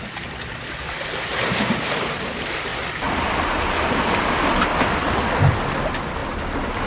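Sea waves washing against rocks, with wind noise on the microphone; the sound steps up slightly louder about three seconds in.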